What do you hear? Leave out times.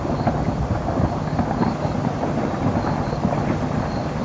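Merapi volcano's pyroclastic flows and rockfalls rushing down the lava dome: a continuous rumble with crackling.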